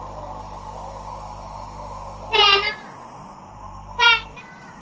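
A cat meowing twice, two short calls about a second and a half apart, the first slightly falling in pitch, over a low steady hum.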